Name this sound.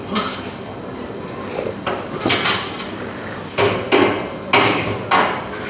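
hammering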